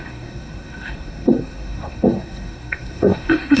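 A person drinking: two faint, short swallows about a second and a half and two seconds in, then small mouth and breath sounds near the end.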